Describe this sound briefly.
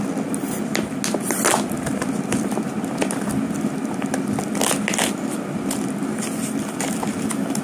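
Metallised foil wrapper of a sweet pack crinkling and tearing as it is cut with scissors and peeled open by hand.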